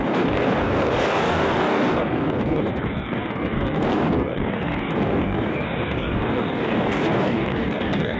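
Tamiya TT-01 electric RC car driving over rough asphalt, heard through its own onboard camera: a loud, overloaded rumble of tyres, drivetrain and wind on the microphone, with a faint whine that rises and falls with the car's speed.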